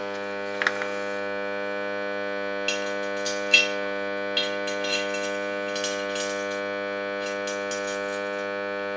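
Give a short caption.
Transformer stick welder humming steadily, with scattered sharp metal clinks and taps over it.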